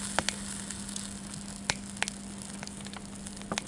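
Bone-in lamb chops sizzling on a wire grill net over charcoal, a steady hiss with fat popping now and then.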